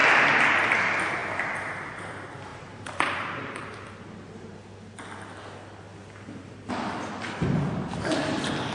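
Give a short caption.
Spectators applauding after a table tennis point.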